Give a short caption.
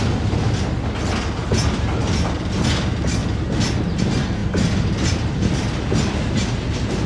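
Container freight train wagons rolling past close by.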